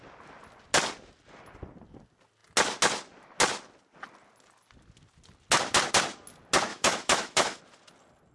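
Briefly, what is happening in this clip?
AR-15-style carbine fired semi-automatically in strings of sharp shots: pairs and short bursts with pauses between.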